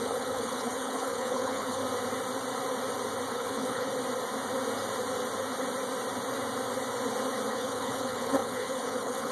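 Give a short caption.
Honey bees buzzing steadily around an open hive.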